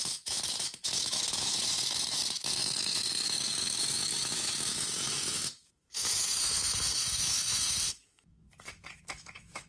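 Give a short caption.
Spider-Man Super Web Slinger toy spraying web fluid, a silly-string-type aerosol.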